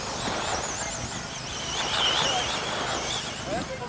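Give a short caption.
Electric two-wheel-drive RC off-road buggies racing, their motors and gears whining in a high, wavering pitch that rises and falls with the throttle.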